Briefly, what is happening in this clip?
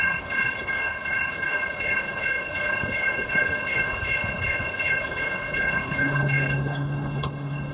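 Railroad crossing warning bells ringing in a rapid, even pulse as the quad gates come down.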